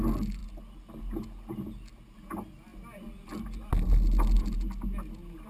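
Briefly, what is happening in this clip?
Aluminium canoe hull being walked through a shallow, rocky river: the metal hull scrapes and knocks on stones, with shallow water running around it. The noise swells and fades unevenly, with scattered sharp knocks.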